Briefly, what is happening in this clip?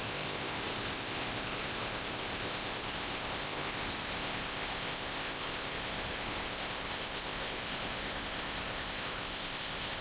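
Plasma torch on a PlasmaCam CNC table cutting through steel plate, beginning with an inside bore: a loud, steady hiss of the plasma arc and gas jet.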